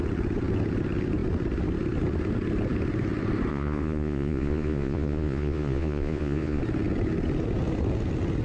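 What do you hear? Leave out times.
Honda Shadow 750 ACE V-twin motorcycle engine running while riding at town speed, its note shifting briefly a few times. Wind rumble sits on the microphone.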